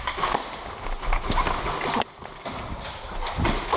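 Boots stepping and scuffing on a hard tile floor, in irregular footfalls with sharp knocks among them.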